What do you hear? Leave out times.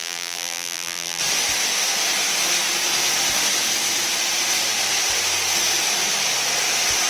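Rotary spray-and-vacuum hard-surface cleaning tool and its extraction machine running: a loud, steady hiss and whine as the spinning head is worked over Victorian encaustic tiles, stripping residue of an impregnating sealer.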